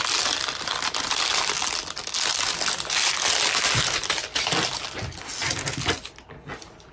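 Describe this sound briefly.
Packaging around a rolled diamond painting canvas crinkling and rustling as it is handled and slid off the roll.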